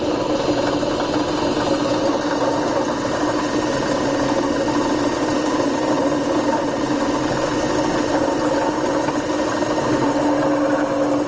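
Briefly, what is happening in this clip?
Drill press running with a steady motor hum while a number 6 tap drill bores holes into a walnut board.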